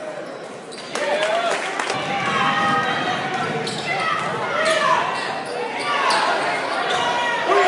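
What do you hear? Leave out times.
Basketball bouncing on a hardwood gym court during play, with several sharp bounces, over crowd voices and shouts that echo in the large gym.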